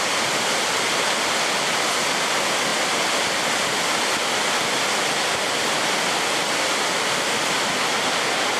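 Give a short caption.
Railway wheels squealing briefly with a steady high tone.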